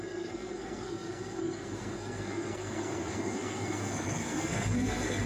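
Class 166 Turbo diesel multiple unit approaching along the platform, its underfloor diesel engines and wheels on the rails growing steadily louder as it draws alongside, loudest about four and a half seconds in.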